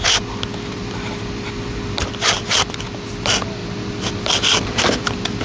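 Irregular sharp clicks and small crackles, about a dozen scattered through, over a low steady hum.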